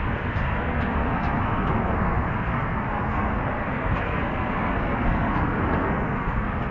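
Steady outdoor noise: a low rumble with a hiss above it and no distinct events.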